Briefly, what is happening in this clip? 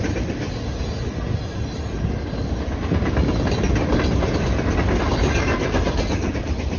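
Freight train of open-top hopper cars rolling past close by.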